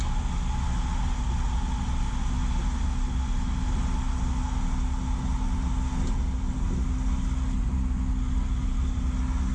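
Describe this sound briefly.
Truck engine running steadily while driving, its low note holding even throughout, with road noise.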